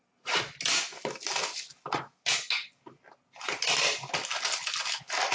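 A cardboard trading-card box being opened and a foil-wrapped card pack taken out and handled. It makes irregular crinkling and crackling with sharp clicks, starting about half a second in and growing denser toward the end.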